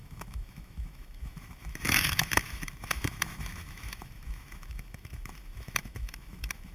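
Wind buffeting a GoPro's microphone as a paratrooper descends under an open parachute, a gusty low rumble with scattered clicks and rustles. A louder rustle comes about two seconds in.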